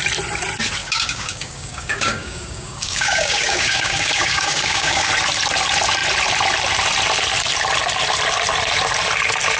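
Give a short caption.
Watermelon juice poured from a plastic jug through a metal sieve into a glass pitcher, in repeated splashing pours with short breaks between jugfuls.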